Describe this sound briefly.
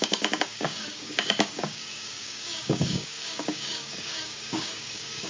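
Wooden block used as a mallet, knocking wooden dowels into holes in wooden discs.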